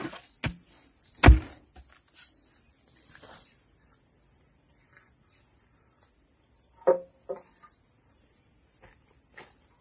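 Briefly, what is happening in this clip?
Insects droning steadily at a high pitch.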